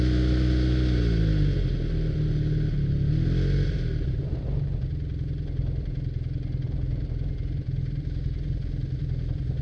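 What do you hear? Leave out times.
Snowmobile engine running under way, its pitch rising and falling over and over as the throttle is opened and eased.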